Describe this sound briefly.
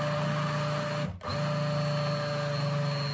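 Small personal blender running, its motor grinding cooked apple and prune into jam.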